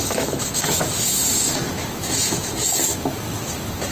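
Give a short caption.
A sheet of A4 paper being folded into a paper airplane: faint, uneven rustling and rubbing as fingers press and run along the creases, with scattered light crinkles.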